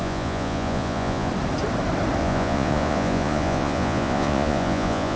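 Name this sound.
ocean surf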